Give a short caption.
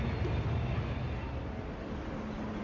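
Busy city street traffic: vehicle engines and tyres in a continuous rumble.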